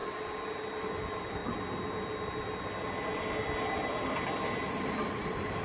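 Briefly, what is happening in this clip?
Electric multiple unit, a Stadler FLIRT, standing at a stop with its electrical equipment giving a steady whine of several high, constant tones, over a steady hiss of rain.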